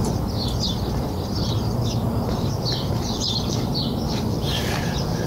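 Small birds chirping over and over, irregularly, above a steady low background rumble, with a couple of light knocks at the very start.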